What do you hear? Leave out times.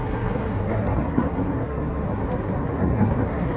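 Car driving at highway speed: steady road and tyre noise with engine drone.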